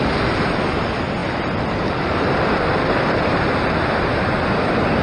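Ocean surf churning and washing over a rock ledge: a steady rush of white water.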